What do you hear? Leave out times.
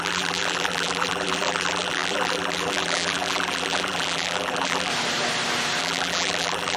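Engines running steadily on a concrete pour: the small motor of a vibrating power screed and the concrete pump.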